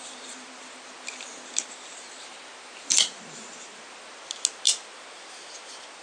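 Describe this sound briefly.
Gerber Highbrow Compact folding pocket knife being worked by hand: a few small clicks.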